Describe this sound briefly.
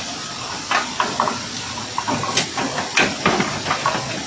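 Power-supply cable connectors being unplugged and handled inside an open steel PC case: scattered small clicks and rattles.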